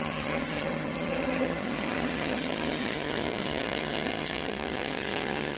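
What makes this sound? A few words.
jet airliner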